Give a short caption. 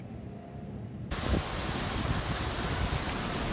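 Low, steady engine and road rumble inside a moving passenger van.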